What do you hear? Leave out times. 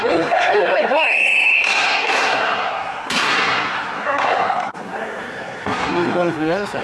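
Ball hockey play on a gymnasium floor: repeated sharp cracks of sticks hitting the ball, echoing in the hall, with players shouting.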